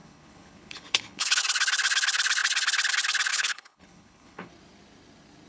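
A 3 mm brass tube being cut: a loud, even, harsh rasping for about two and a half seconds that starts and stops abruptly, after two light clicks.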